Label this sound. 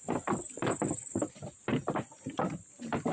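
footsteps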